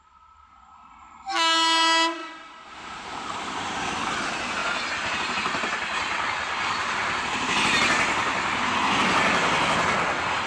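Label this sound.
passing train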